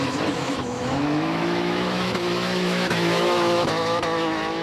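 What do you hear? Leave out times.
The 3.8-litre twin-turbo V6 of a Hyundai Genesis Coupe drift car, revving up and down constantly on the throttle while its tyres squeal in a drift.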